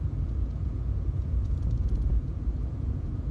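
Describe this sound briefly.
Steady low rumble of a car driving, road and engine noise, with a few brief knocks along the way.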